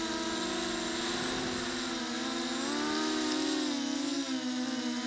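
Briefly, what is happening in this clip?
FPV quadcopter's electric motors and propellers whining, heard from on board, the pitch rising and falling as the throttle changes.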